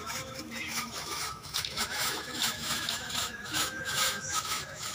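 Thin clear plastic bag crinkling and rustling as a cat paws and noses at it, in quick irregular crackles.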